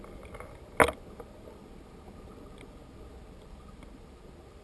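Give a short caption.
Underwater sound of a creek pool picked up by a submerged camera: a low steady rush of water with a few sharp knocks and clicks.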